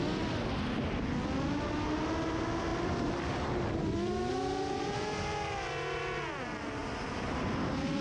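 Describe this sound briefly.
FPV drone's electric motors and propellers, loaded with a 1.5 kg dummy camera, whining steadily as heard from its onboard camera. The pitch rises and falls with the throttle.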